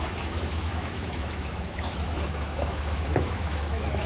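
Seawater gently lapping and trickling against rocks and concrete tetrapods, over a steady low rumble. A single sharp tap sounds about three and a half seconds in.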